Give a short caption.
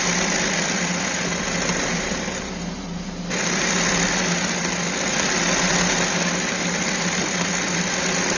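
Industrial embroidery sewing machine running fast, its needle stitching steadily with a constant motor hum under a dense rattle.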